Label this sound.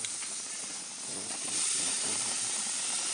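grill sizzle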